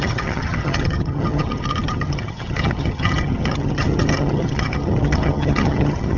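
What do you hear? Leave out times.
Downhill mountain bike descending a dirt trail, heard from a camera mounted on the rider: wind buffeting the microphone, tyres rumbling over the dirt, and the bike rattling and clicking over bumps.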